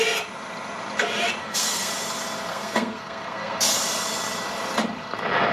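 A series of sharp hissing bursts that start and stop abruptly, the two longest about a second each, with a couple of short knocks between them. Near the end a louder, steady rushing noise sets in.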